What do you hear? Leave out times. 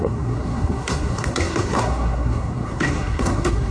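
Skateboard clattering on concrete as a skater bails: a handful of sharp knocks of the board and wheels hitting the ground.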